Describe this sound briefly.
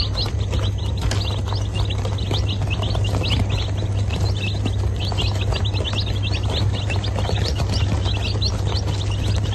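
A group of young domestic chicks peeping continuously.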